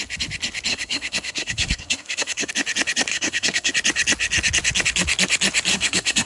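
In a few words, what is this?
footsteps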